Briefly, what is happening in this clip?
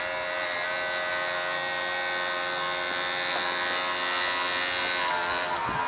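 Battery-powered oscillating electric toothbrush buzzing steadily as it flaps a plastic paddle to drive a small toy boat, with wind hiss on the microphone.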